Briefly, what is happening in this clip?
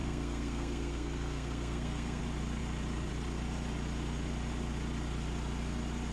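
Gas-engine portable band sawmill running steadily under load as its band blade cuts lengthwise through a pine log, with a few brief dips in the engine note.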